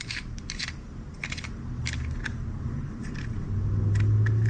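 Light clicks and ticks of a Shimano Cardiff 401A baitcasting reel's parts as its side plate is pressed down over the shaft and worked into line. Under them runs a low rumble that swells for a second or two past the middle.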